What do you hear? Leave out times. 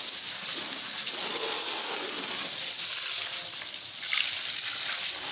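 Garden hose spraying a jet of water onto a car's metal bodywork and windscreen, a steady rush of water splashing on the panels and glass.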